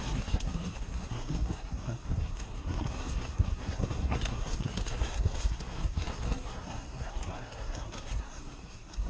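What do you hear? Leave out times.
Mountain bike descending fast over a rough dirt forest trail: tyres on loose ground and the bike rattling and knocking irregularly over bumps, with a low rumble of wind on the microphone.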